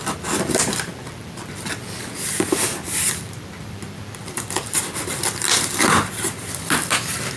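Scissors cutting through plastic packing tape on a cardboard box: scattered sharp snips and clicks, the loudest cluster a little past the middle, as the cardboard flaps are pulled open.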